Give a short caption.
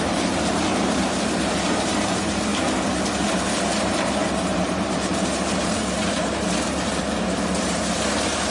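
Sugarcane combine harvester cutting standing cane, its engine and cutting gear running steadily under load.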